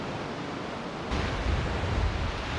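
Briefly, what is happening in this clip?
Lake Superior waves washing onto the sandy beach below the cliffs, mixed with wind, heard as a steady rush.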